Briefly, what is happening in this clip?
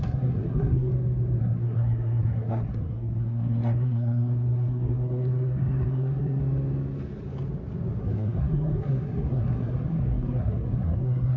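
Skoda Octavia RS engine heard from inside the cabin, driven hard on a circuit: it climbs in pitch under acceleration several times and drops back when the driver lifts for corners, over steady tyre and road noise.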